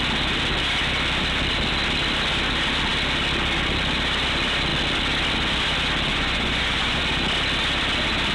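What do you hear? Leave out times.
Air hammer on a truck-mounted drill rig boring through solid rock, with the rig's engine running: a loud, steady, dense racket with no letup. Compressed air blows rock dust out of the hole as it drills.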